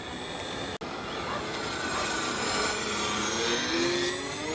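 Twin small brushless electric motors with pusher propellers on a homemade foam RC plane, whining as the plane flies close past. The sound grows louder from about a second in, and the motor pitch slides near the end as the plane passes.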